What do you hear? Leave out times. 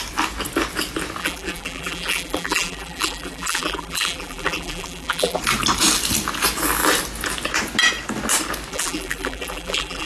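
Close-miked mouth sounds of a person eating braised pork.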